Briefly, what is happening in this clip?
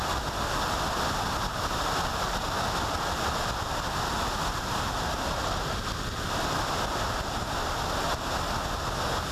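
Steady rush of wind over the microphone together with tyre and road noise from a vehicle driving along a sealed road at speed.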